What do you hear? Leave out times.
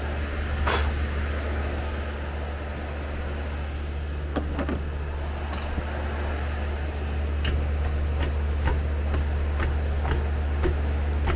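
Hand-held brazing torch flame hissing loudly against the copper refrigerant line joints as they are heated to unbraze them.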